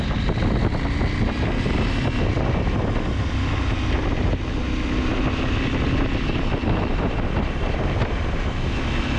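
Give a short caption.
KTM 890 Adventure's parallel-twin engine running under way, with wind rushing over the microphone. The engine note rises and falls.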